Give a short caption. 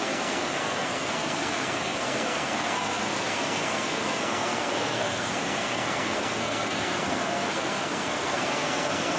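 Steady rush and splashing of water from a lagoon's underwater bubbler jets and rockwork waterfall.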